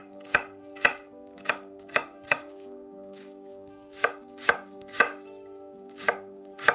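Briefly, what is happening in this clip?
Diced streaky bacon sizzling in olive oil in a stainless-steel frying pan.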